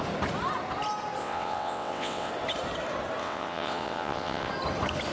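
Busy sports-hall ambience of background voices, with fencers' shoes squeaking and thudding on the piste during footwork and scattered sharp clicks.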